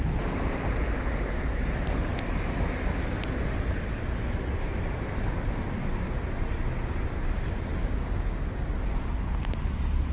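Wind noise on the microphone: a steady, fluctuating rumbling hiss, with a short click about nine and a half seconds in.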